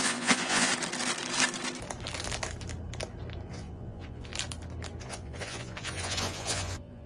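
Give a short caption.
Plastic packaging crinkling and rustling as a shirt in a clear poly bag is pulled out of a plastic shopping bag and handled.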